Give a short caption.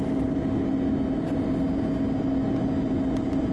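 Cabin noise inside an Airbus A321neo on final approach: the jet engines running at steady approach power over the rush of airflow, a constant low hum with a higher engine tone that shifts slightly in pitch now and then.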